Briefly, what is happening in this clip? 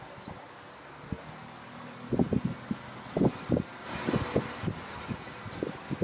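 Crushed limestone being loaded by a diesel wheel loader into a steel dump trailer.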